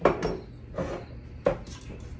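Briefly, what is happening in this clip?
Milk jars being handled over a stockpot.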